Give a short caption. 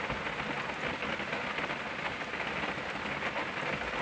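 Heavy rain beating on a vehicle's windshield and body, a dense steady patter with many sharp individual drop hits.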